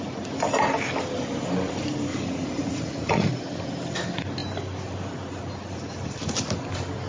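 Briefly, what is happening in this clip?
Kitchen handling sounds as bananas are peeled and cut with a serrated knife over a stainless steel bowl: a few scattered clinks and knocks.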